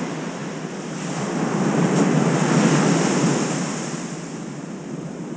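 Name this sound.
ocean surf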